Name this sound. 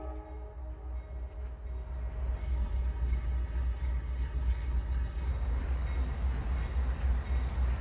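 train horn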